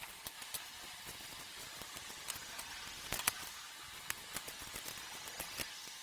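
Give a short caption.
Thin galvanized sheet metal being handled and bent by hand.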